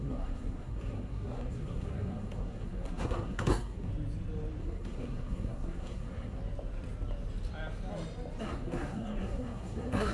Vodnikov Trg, Ljubljana - cafe near market
coffee break at a cafe opposite the market, watching market activity, ambience
(Sony PCM D50, DPA4060)